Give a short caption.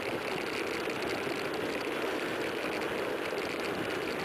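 Steady rush of wind over the microphone and mountain-bike tyres humming on asphalt during a fast downhill run.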